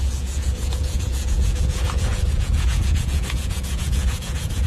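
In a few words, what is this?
polishing cloth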